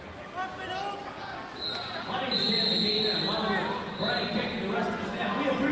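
Voices calling out in a large, echoing gymnasium during a wrestling bout, with a steady high-pitched tone that starts about one and a half seconds in and lasts about two seconds.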